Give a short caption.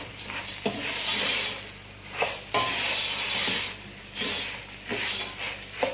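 Wooden spoon stirring and scraping rice and diced carrots frying in a nonstick pot.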